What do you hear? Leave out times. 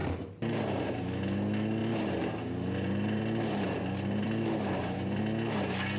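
Wood chipper engine running at steady speed.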